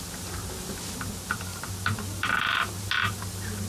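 A 3D-printed resin wax-removal screw being twisted into the wax-sealed ferrite core of a tube radio's IF transformer: a few faint ticks, then a short scraping creak about two and a half seconds in and a briefer one just after three seconds, as the tool bites through the wax.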